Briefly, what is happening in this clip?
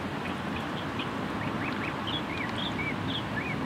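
Outdoor birdsong: several birds calling.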